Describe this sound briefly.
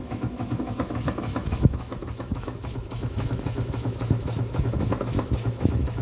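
Schoener Lipsia toy steam engine running under steam, a fast, even chuffing and mechanical clatter over a steady low hum.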